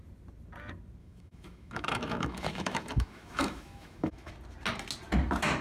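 Hotel room door being unlocked with a key card and opened: a run of latch and handle clicks and rattles starting about one and a half seconds in, then a series of sharp knocks and taps, the loudest near the end.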